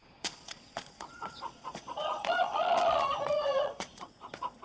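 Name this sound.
rooster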